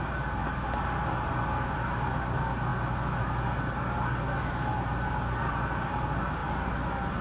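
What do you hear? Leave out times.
Steady low hum and hiss of room noise, unchanging and without any distinct events.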